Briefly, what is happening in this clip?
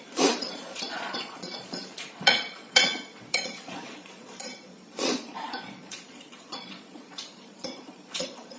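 Metal forks clinking and scraping against a ceramic plate as instant noodles are twirled.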